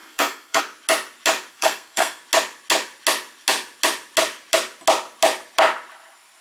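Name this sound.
wood chopping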